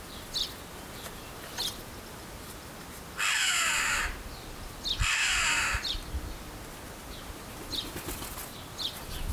Unnamed Road, Isle of Islay, UK - Domestic soundscape of choughs and jackdaws at Kilchoman Church
unattended overnight recording of choughs nesting in Kilchoman Church, Islay. You can hear the wing beats, calls and footsteps as they go about their domestic business. I used Roland CS 10EM as a spaced pair to an Olympus LS-5. This is a short clip from the whole recording. No editing except extraction and fade out.
May 30, 2018
Since first posting this I have changed the recording title on the advice of a knowledgeable friend, Simon Elliott of the WSRS who says this is "a chough calling in the background (possibly juvenile, although young jackdaws can sound surprisingly choughy and I've been caught out before on Colonsay). I suspect that all the near-field stuff - definitely the calls, but also wings and footfalls are from jackdaw."